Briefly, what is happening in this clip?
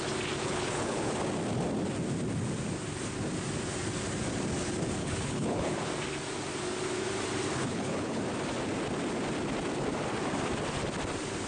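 1990 Bimini 29 sportfisherman running under way: a steady engine drone under the rush of water along the hull, with wind buffeting the microphone.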